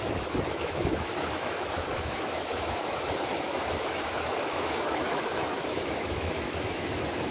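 Rushing mountain river tumbling over rocks, a steady wash of white water with an uneven low rumble beneath it. A single thump near the end.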